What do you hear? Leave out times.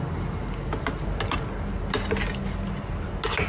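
Kitchen food-preparation sounds.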